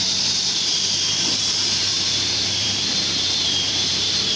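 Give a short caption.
Woodworking power saw running with a steady low hum and a high-pitched whine that wavers and dips in pitch, as if under load.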